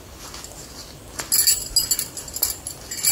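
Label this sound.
handling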